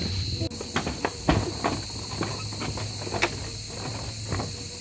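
Steady high chorus of night insects, with irregular footsteps knocking on a bamboo-slat footbridge, the loudest step about three and a half seconds in.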